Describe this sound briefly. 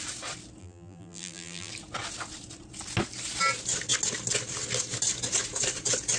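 Scattered clinks and knocks on a stainless-steel mixing bowl as marinade ingredients go in, with some liquid being poured. Later comes a continuous wet rustling of hands mixing the marinade in the bowl. A low steady hum lies underneath.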